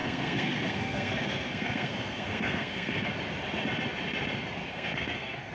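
Indian Railways LHB passenger coaches running past at speed, wheels clattering over the rail joints in a steady rhythm under a rushing hiss of wheels on rail. The noise eases off a little near the end as the last coaches go by.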